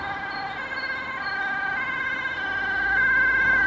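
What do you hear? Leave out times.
Dutch ambulance's two-tone siren, alternating between a high and a low note on an urgent run, growing louder as it approaches and sliding down in pitch as it passes.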